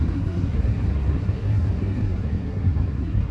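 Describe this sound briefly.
Freight train of tank wagons passing through a station.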